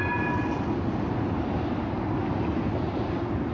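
Steady low rumble of city road traffic, with one short pitched beep lasting under a second near the start.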